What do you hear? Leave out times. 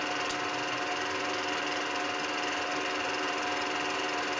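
Steady mechanical whir of a film projector running, with several held tones over a fine clatter and no change in pitch or level.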